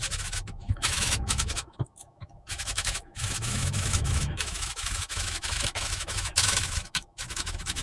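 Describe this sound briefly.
Toothbrush bristles scrubbing the plate of a mechanical keyboard between its Cherry MX Brown switches: runs of rapid rubbing strokes broken by short pauses.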